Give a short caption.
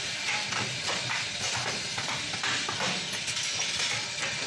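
Automatic bucket-handle making machine running: a steady hiss with frequent, irregular clicks and clatter from its feeder and wire-forming mechanism.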